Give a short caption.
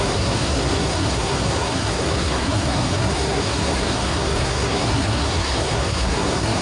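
Steady rushing of a wide waterfall pouring into a pool, an even, unbroken noise.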